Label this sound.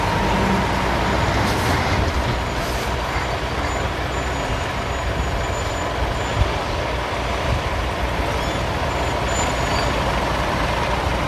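truck engine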